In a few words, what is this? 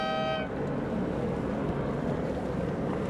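horn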